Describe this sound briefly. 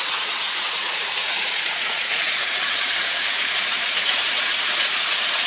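Water gushing steadily out of a large irrigation pipe outlet and splashing down into the channel below.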